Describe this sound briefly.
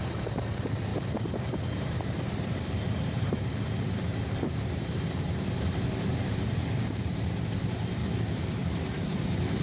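Helicopter engines and rotor heard from inside the cabin in flight: a loud, steady drone with several constant whining tones over it.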